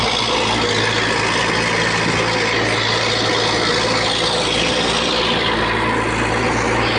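Diesel engine of a small D20P crawler bulldozer running steadily under load while pushing soil, a continuous even hum.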